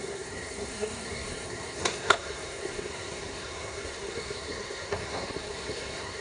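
KitchenAid stand mixer running steadily with its whisk whipping egg whites to stiff peaks. Two sharp knocks come in quick succession about two seconds in.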